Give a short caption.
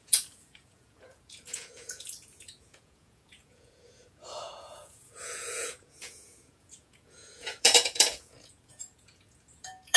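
Eating sounds at a table: scattered light clinks of dishes and cutlery, with breathing and mouth noises.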